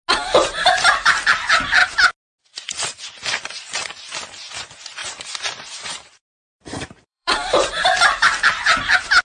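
A person laughing in quick, rhythmic bursts, loudly twice for about two seconds each, with softer pulses of laughter in between.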